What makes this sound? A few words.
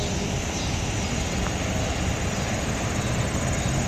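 ambience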